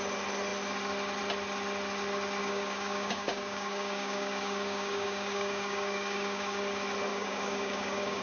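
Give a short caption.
Metal lathe starting up and running at steady speed, its spindle and motor giving a constant hum, while an aluminium piston spins in the chuck to be polished by hand.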